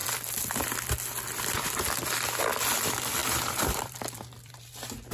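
Plastic poly mailer bag crinkling and tearing as it is ripped open and a box is pulled out of it. Two sharp, louder thumps come at about two and a half and three and a half seconds in, after which the rustling dies down to a few faint clicks.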